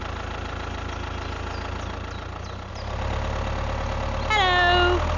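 Tractor diesel engine running with a steady chugging knock, getting louder about halfway through as the tractor drives off. A short pitched sound with several overtones comes about four and a half seconds in.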